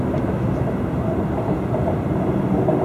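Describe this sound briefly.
Steady low rumble of background noise with faint wavering tones, and no bangs or bursts.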